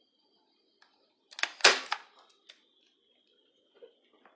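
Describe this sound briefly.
Manual spring-loaded staple gun firing into wood.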